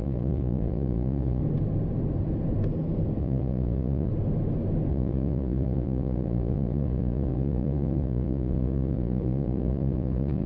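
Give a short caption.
Airliner cabin noise heard at a window seat during descent: the engines and rushing air make a steady, low-pitched roar that does not change.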